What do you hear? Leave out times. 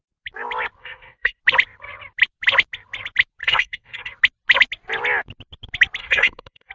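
Common quail calling: a fast run of short, high chirping notes repeated almost without pause, with a few lower notes mixed in. A recording of the kind played as a lure for migrating quail.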